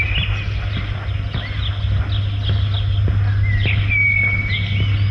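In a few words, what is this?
footsteps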